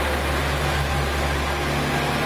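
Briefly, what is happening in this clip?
Diesel railcar, a JR KiHa 40-series single car, pulling away from a station.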